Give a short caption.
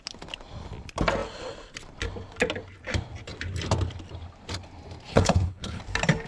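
Irregular clicks, knocks and rattles from handling a freshly caught giant freshwater prawn and fishing line in a small boat, over a low rumble.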